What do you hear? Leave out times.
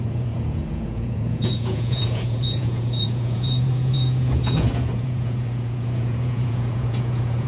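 Diesel engine of an Otokar Kent C12 city bus heard from inside the passenger cabin: a steady low hum, with the engine note rising as the bus pulls away.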